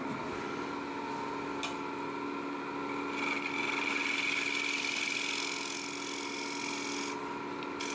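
A wooden bowl spinning on a Neureiter Twister XL lathe being cut on its base with a handheld turning tool: a steady cutting hiss over the lathe's running hum, with a short break in the cutting near the end.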